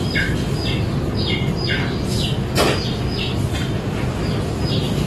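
Small birds chirping: short, quick falling chirps, about two a second, over a steady low background noise. One sharp click sounds a little past the middle.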